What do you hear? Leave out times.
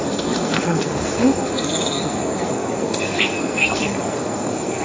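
Tropical forest ambience: a steady high-pitched insect drone over a constant low rushing background, with a few short bird chirps and faint clicks scattered through.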